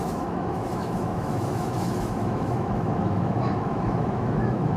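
Tokyu Toyoko Line commuter train running slowly through pointwork, heard from just behind the driver's cab: a steady rolling rumble with several clicks of the wheels over the points and rail joints in the first few seconds, growing a little louder as it gathers speed.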